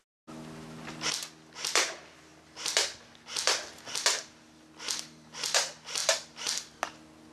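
Thompson M1A1 electric airsoft rifle (AEG) fired in single shots, about eleven sharp reports spaced a little under a second apart, at a can target.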